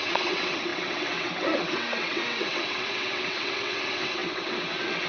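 3D printer printing a plastic part: its stepper motors sing in short steady tones that jump in pitch every fraction of a second as the print head changes direction, over a steady hiss.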